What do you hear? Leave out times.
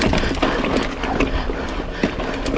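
Mountain bike riding fast along a dirt race trail: continuous tyre and wind noise with a low steady hum, broken by scattered sharp clicks and knocks as the bike rattles over the rough ground.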